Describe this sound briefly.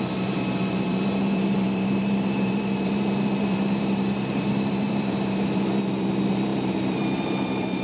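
Light single-engine Cessna's piston engine and propeller running in flight, a loud steady drone heard from inside the cabin, with small shifts in pitch now and then.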